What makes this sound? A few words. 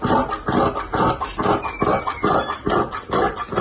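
scissors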